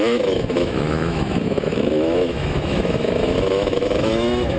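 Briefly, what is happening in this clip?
Motocross bike engine heard close up from a camera mounted on the bike, revving hard and dropping back over and over as the rider works the throttle and gears around the track, its pitch climbing and falling many times.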